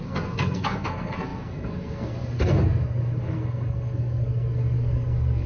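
Elevator car doors sliding shut, with a few light clicks as they travel, closing with a thud just before two and a half seconds in. A steady low hum follows.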